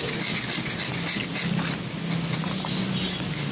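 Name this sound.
paint stirring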